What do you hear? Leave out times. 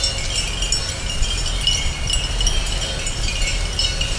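Bells on grazing cattle clinking and tinkling irregularly as the cows move their heads, over a low steady rumble.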